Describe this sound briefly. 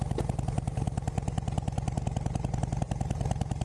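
Harley-Davidson Road King Classic's Twin Cam 88 V-twin engine running through Cycle Shack aftermarket pipes while the bike is ridden.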